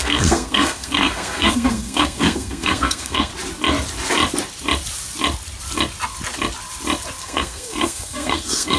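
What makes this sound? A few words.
pig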